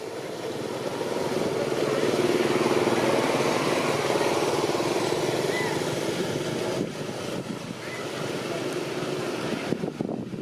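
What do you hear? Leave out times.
A motor vehicle's engine going past.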